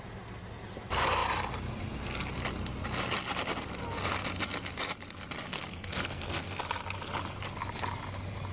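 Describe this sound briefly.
A car tyre slowly crushing a plastic toy dump truck and a bag of crunchy cheese puffs, with the plastic cracking and snapping and the snacks crunching over the car's engine running.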